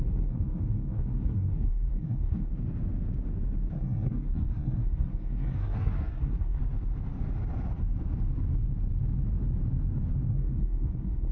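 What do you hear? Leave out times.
Steady low rumble of a car driving, road and engine noise heard inside the cabin.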